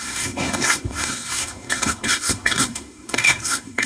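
Wooden spatula stirring and scraping powdered sugar and ground almond paste around a non-stick pan: a run of quick scraping strokes, with a couple of sharper knocks against the pan near the end.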